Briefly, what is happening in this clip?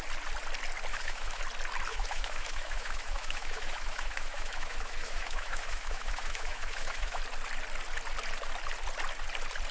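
Steady, loud rushing noise like running water, with a low hum that throbs rapidly underneath: the masking track of a subliminal-affirmation recording.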